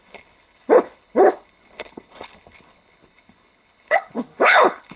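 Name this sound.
puppy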